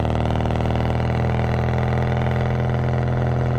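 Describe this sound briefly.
1965 MGB's 1.8-litre B-series four-cylinder engine running, its pitch shifting slowly up and down.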